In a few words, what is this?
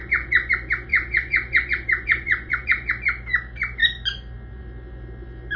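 cockatiel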